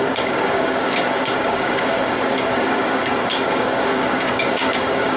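Scattered sharp metallic clicks and taps at irregular intervals from a click-type torque wrench and socket being worked on the oil pump bolts of a GM 2.4L Quad 4 engine, checking bolts already torqued. The strongest is a quick cluster of clicks about four and a half seconds in, over a steady low background hum.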